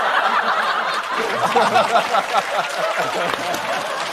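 Studio audience laughing and clapping in response to a joke: many voices laughing at once over the patter of applause.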